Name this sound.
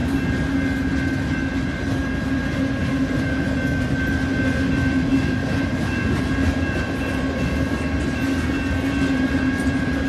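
freight train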